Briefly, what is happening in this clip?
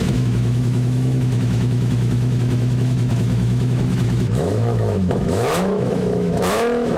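Turbocharged Nissan 370Z's 3.7-litre V6 running just after its first start with a newly fitted big turbo kit.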